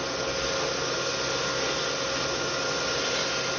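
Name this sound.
drill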